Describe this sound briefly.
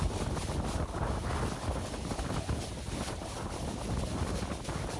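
Steady, loud rushing noise with a deep rumble underneath, without any clear tone or rhythm.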